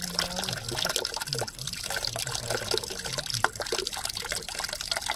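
Running water trickling and dripping steadily, with small splashes.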